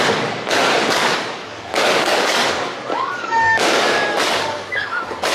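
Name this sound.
firecracker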